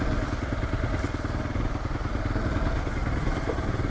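Off-road motorcycle engine running steadily while being ridden.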